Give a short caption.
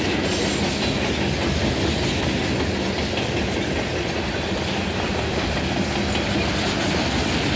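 Loaded freight cars, gondolas, tank cars and covered hoppers, rolling past close by, their steel wheels running steadily on the rails.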